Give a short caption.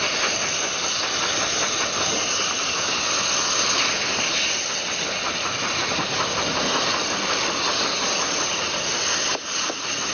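Steam train heard from a carriage behind GWR Manor-class 4-6-0 locomotive 7828 Norton Manor: a loud, steady hiss of steam over the rush and rumble of the coaches on the rails.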